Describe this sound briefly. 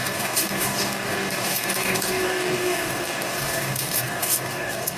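Hand crafting noise on a cutting mat: a craft knife scratching through foam board, with scattered clicks and taps as the steel ruler and pen are handled and set down.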